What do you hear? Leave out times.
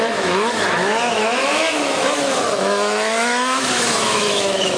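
Stunt motorcycle engine revved up and dropped back over and over, its pitch rising and falling in long swings.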